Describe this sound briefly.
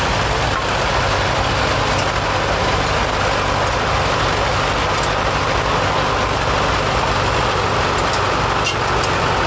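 Fordson County crawler bulldozer's engine running steadily as the machine tracks across the field.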